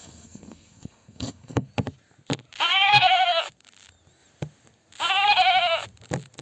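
Sheep bleating three times, each bleat about a second long with a wavering pitch. A few sharp knocks come just before the first bleat.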